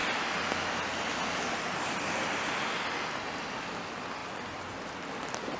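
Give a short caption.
Steady rain on a city street, mixed with the hiss of tyres on wet road.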